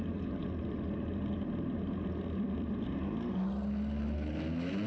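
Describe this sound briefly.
Outboard jet motor on a jon boat running steadily at speed over the water.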